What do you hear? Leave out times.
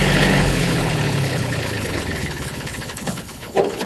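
Small farm tractor's engine running steadily as it drives up.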